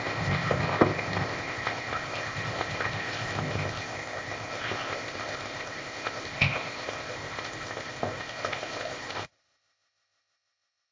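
Thick tomato sauce simmering in a pot on a gas hob, bubbling softly with scattered small pops. The sound cuts off abruptly about nine and a half seconds in.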